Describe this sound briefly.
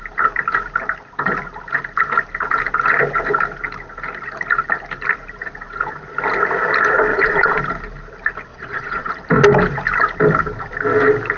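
Water gurgling and lapping against the hull of a Laser sailing dinghy moving in light air, an uneven, flickering wash with a few sharp knocks.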